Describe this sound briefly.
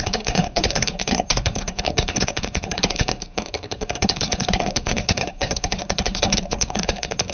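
Keystrokes on a Sablute H1 wireless keyboard's non-mechanical, low-profile keys, which the reviewer takes for scissor switches. A few single key taps come first.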